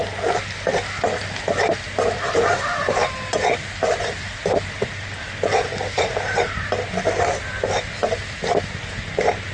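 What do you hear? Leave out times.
Metal spatula scraping and knocking against a steel kadai as masala is stirred in hot oil, over a steady sizzle.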